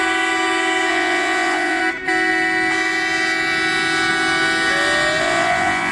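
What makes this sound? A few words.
fire engine siren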